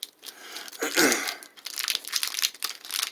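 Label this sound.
wrapper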